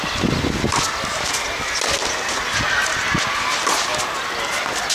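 Tennis rally: rackets striking the ball, a few sharp pops a second or two apart, the loudest about two seconds in.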